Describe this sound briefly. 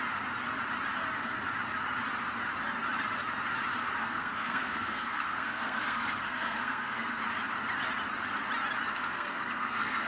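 A huge flock of greater white-fronted geese flying in to roost, calling continuously in a dense chorus of overlapping honks.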